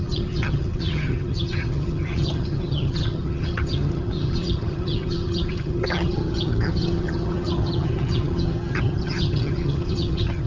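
A cat chewing and licking wet food from a steel bowl close to the microphone: quick, irregular wet clicks and smacks, several a second. A steady low hum runs underneath.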